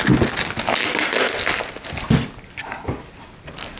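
Plastic wrapping crinkling in irregular rustles as a boxed album is pulled out and handled, with one short thump a little over two seconds in. Quieter in the last second and a half.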